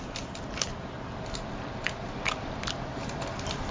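Plastic candy wrapper crinkling as it is handled and picked open, an irregular scatter of short sharp crackles.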